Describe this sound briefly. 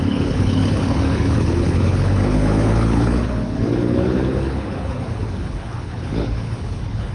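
City street traffic.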